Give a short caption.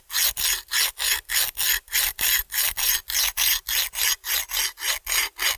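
Coarse 220-grit diamond plate of a hand-held Work Sharp Guided Field Sharpener filed back and forth along a hatchet's steel edge.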